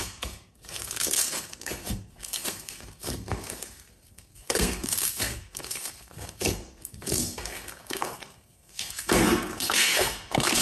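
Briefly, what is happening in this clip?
Hands squeezing, kneading and stretching a large mass of glossy slime, giving irregular bursts of sticky crackling and popping with short pauses between handfuls.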